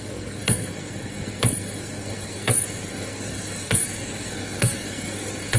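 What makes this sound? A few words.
sledgehammer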